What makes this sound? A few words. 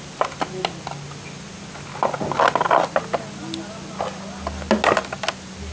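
wire handling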